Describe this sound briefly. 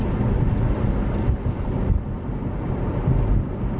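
Car driving, heard from inside the cabin: a steady low road-and-engine rumble.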